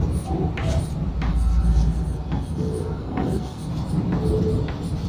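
Chalk writing on a green chalkboard: short, irregular taps and scratches as letters are formed.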